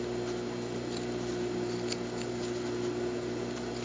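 Sewing scissors making a few faint small snips as the blade tips clip into the corner of a welt-pocket opening, over a steady low hum.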